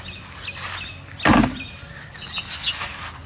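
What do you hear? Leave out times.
Long-handled square-point shovel scooping dog droppings off a lawn, its blade scraping and rustling through the grass.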